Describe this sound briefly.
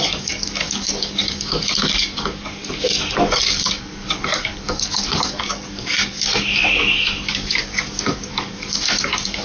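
Sparrows pecking seed off a balcony ledge: a rapid, irregular run of small clicks and ticks, faint, over a steady low hum.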